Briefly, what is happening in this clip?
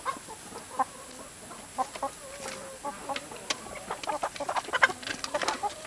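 Flock of chickens clucking and calling in short notes, with some drawn-out gliding calls and many sharp clicks among them.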